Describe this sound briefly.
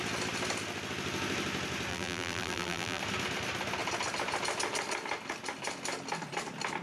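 Donghai 16 hp single-cylinder diesel engine running steadily.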